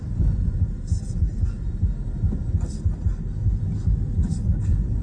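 Low, uneven road and engine rumble inside a moving car's cabin, with a few faint high ticks scattered through it.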